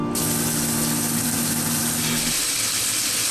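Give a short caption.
Water running from a pull-down kitchen faucet's spray head into a stainless steel sink.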